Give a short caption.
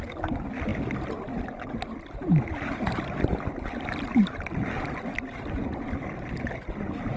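Muddy water sloshing and splashing close around a body-worn camera as the wearer swims through a mud pit.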